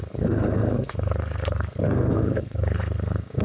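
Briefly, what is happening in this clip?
Turkish Angora cat purring steadily while being stroked on the head, the purr swelling and fading with each breath.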